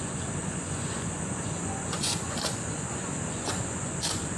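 Steady high-pitched insect trill, with five sharp knocks spread through the second half.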